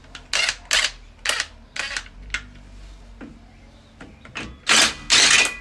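Hand tools and metal brake parts at a car's front wheel hub being handled: a string of sharp separate clicks and knocks, then two short, louder bursts of noise about four and a half seconds in.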